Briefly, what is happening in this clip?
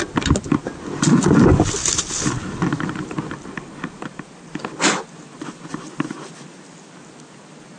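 Handling of a Winchester 37A single-shot break-action shotgun.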